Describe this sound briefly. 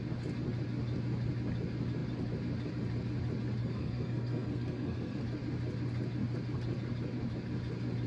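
2007 Whirlpool washing machine running on its permanent press cycle: a steady, low motor hum that holds at one level throughout.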